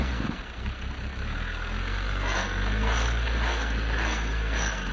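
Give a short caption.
Off-road Land Rover Defender engine running.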